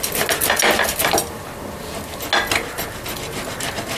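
Boiled potato being grated on a stainless-steel box grater: quick rasping strokes with light clinks, strongest in the first second and a half, then fainter, with one sharp click about two and a half seconds in.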